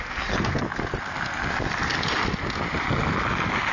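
Skateboard wheels rolling over rough pavement, with wind rumbling on the microphone and a few sharp clicks.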